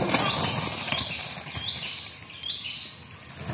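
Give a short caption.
Skateboard clattering over tiled paving.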